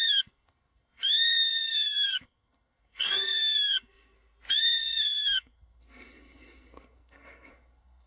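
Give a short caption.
Hand-blown deer call sounded to lure sambar deer.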